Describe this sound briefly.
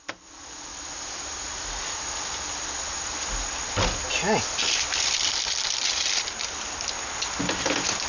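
A steady buzzing workshop hum runs under a few light knocks as the pressure washer pump is handled on the bench.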